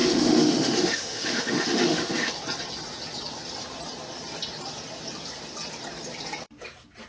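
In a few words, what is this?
toilet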